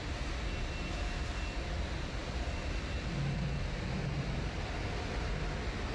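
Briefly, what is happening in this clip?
Steady low rumble of a large store's room noise, with a faint constant hum under it.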